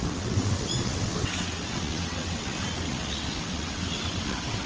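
Outdoor park ambience: a steady low rumble and rustle with a few faint, short bird chirps scattered through it.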